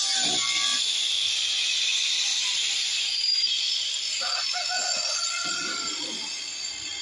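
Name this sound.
angle grinder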